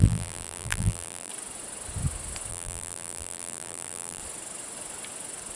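Field insects chirring in a steady high-pitched hiss. A few low muffled thumps on the microphone come in the first couple of seconds, with a sharp click about a second in.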